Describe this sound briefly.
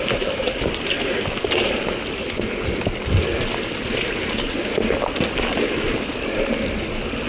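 Mountain bike rolling along a dirt singletrack: a steady rush of tyre and wind noise, broken by frequent irregular sharp clicks and knocks as the bike jolts over bumps.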